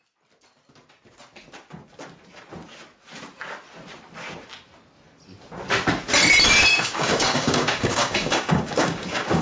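A busy run of irregular knocks and thuds that starts faint, grows much louder about two-thirds of the way in, and is loudest around six seconds in.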